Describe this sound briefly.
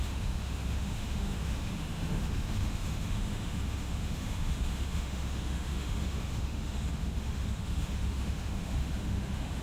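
Heavy rain pattering on a car's roof and windshield, heard from inside the moving car, over a steady low rumble of engine and road noise.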